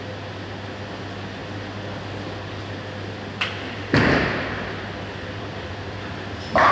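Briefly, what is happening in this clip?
A bowling ball released onto a lane.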